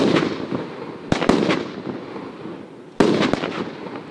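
A 16-shot, 200-gram consumer fireworks cake firing: five sharp bangs, the last four in two close pairs, each dying away in a rumbling echo.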